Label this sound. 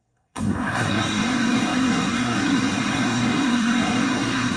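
jointer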